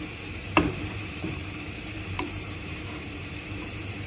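Shredded chicken and vegetables frying in a pan with a faint steady sizzle, stirred with a wooden spatula that knocks lightly against the pan three times. The loudest knock comes about a second in.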